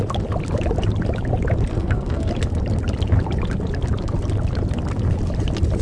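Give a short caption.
Steady running, splashing water, like a continuous flowing water ambience, with many small drips and splashes scattered through it.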